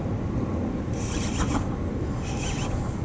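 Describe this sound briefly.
Wind rumbling on the microphone.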